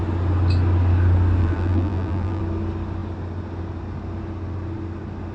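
Steady low drone of a river cruise boat's engine, swelling louder about half a second in and then easing off. A brief high chirp sounds just before the swell peaks.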